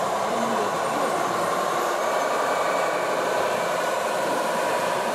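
Radio-controlled model Bell articulated dump truck running under load, a steady mechanical drone with no pauses, changing slightly near the end.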